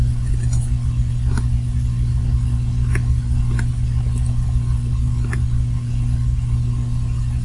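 Steady low electrical hum with a handful of faint, sharp clicks scattered through it, clicks of a computer mouse.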